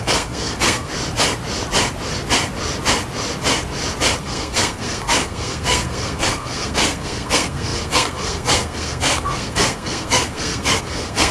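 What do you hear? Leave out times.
Kapalabhati breathing.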